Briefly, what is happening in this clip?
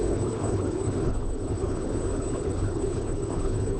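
Car interior driving noise from the dashcam's built-in microphone: steady engine and road rumble.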